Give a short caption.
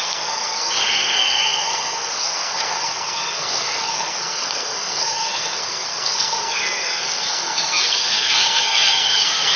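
Outdoor ambience: a steady high hiss with birds chirping on and off, and a faint note repeating at an even pace underneath.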